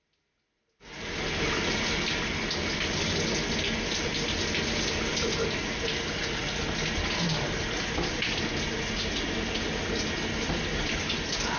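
A shower running: a steady spray of water hissing and splashing, with scattered small splash ticks, starting suddenly about half a second in after a moment of silence.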